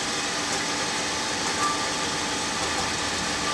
sparkasse, cash machine
Wed., 03.09.2008, 23:30
i discovered that there was no money left, so i've quickly decided to make a sound walk to the bankomat. here's where the walk ended.
Köln, 3 September 2008, 23:30